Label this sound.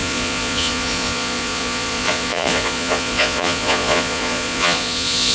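metal clamp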